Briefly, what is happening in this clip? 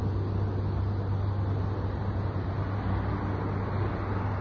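Steady low background rumble.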